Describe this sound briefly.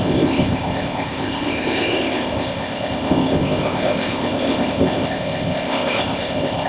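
Train running along the track, heard from the front cab.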